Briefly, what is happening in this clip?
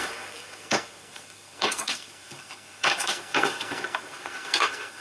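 A hard plastic carry case being handled and opened: a scattering of sharp, irregular clicks and knocks as its latches snap open and the lid is swung back.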